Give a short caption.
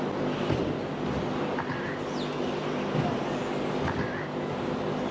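Electric RC off-road race cars running around an indoor track: a steady mix of motor whine and tyre noise over a low hum, with several short knocks along the way.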